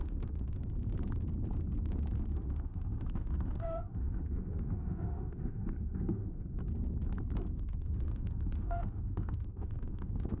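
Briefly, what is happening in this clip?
Mountain bike riding fast over a rough trail.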